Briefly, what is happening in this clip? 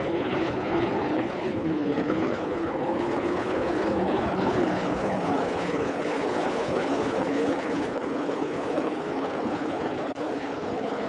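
A field of dirt late model race cars racing around a dirt oval. Their V8 engines blend into a loud, steady roar whose pitch keeps wavering up and down.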